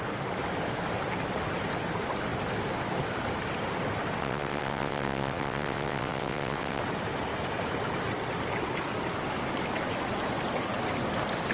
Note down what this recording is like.
streams, brook, Rock sound in the water between regions, Zoom H2n MS+XY